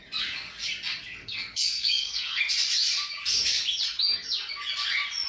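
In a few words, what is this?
pet bird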